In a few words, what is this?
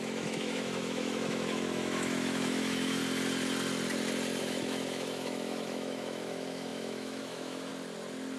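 tractor engine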